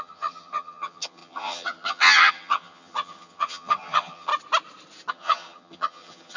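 Rooster clucking in a steady string of short clucks, about three a second, with one louder, harsher call a little over one and a half seconds in.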